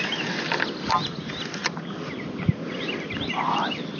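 Birds chirping and calling, many short repeated chirps, over faint outdoor background noise. A single sharp click about a second in, and a fainter knock a little later.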